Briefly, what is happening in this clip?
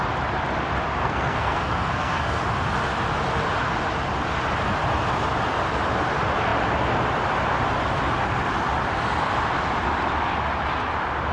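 Boeing 787 airliner's jet engines running as it rolls out along the runway after landing: a steady rushing noise with a low rumble underneath.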